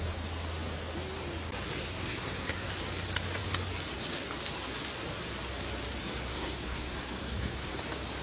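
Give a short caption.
Shrimp sizzling in oil on a hot stone slab over a wood fire: a steady frying hiss, broken by a few sharp pops.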